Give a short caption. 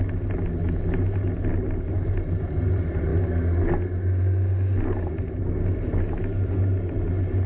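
Scooter engine running under way, heard from on board as a steady low drone with a stack of overtones. The drone eases briefly a few times as the throttle changes.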